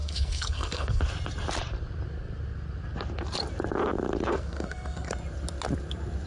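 A freshly caught orange fish being handled and pressed down by hand on wet mud: scattered wet clicks and crunchy squelches, loudest in a short rustling, scraping burst about halfway through, over a low steady rumble.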